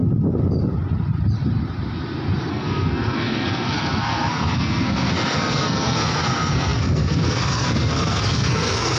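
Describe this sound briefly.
Batik Air Boeing 737 jetliner passing low overhead on approach with its landing gear down.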